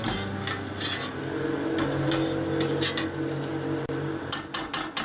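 Metal skimmer scraping and clinking against a stainless steel frying pan as fried potato chips are scooped out of the oil, with a quick run of sharp taps near the end.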